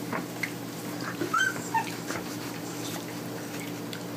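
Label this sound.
puppy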